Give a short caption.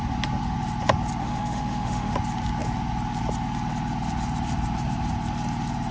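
A steady mechanical hum like an engine or machine running.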